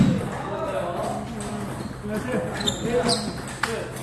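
Table tennis rally: the plastic ball clicking sharply off the paddles and the table, three quick hits about half a second apart in the second half, with voices in the background.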